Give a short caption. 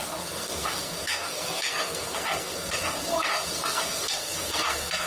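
Minced garlic sizzling in hot oil in a pan, fried until brown.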